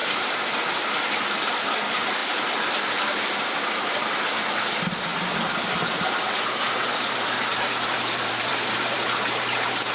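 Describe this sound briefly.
Steady rush of circulating water from saltwater aquarium filtration, with a constant low pump hum underneath.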